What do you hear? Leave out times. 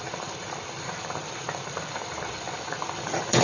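Grated raw mango cooking in sugar syrup and ghee in a pan, quietly bubbling with faint ticks.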